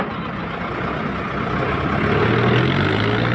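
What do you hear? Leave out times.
Tractor diesel engine idling.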